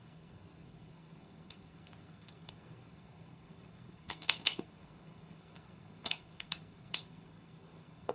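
Short sharp plastic clicks and taps from a liquid lipstick tube being handled and opened, its cap and applicator wand knocking against the tube. A quick cluster of the loudest clicks comes about halfway through, with scattered single clicks before and after.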